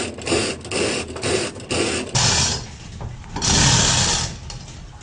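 Hand winch ratcheting, about four clicks a second, as a wire basket of wet, pasteurised straw is hoisted out of a drum of hot water. The clicking stops a little past halfway, and two rushes of water follow as the water drains out of the lifted straw into the drum.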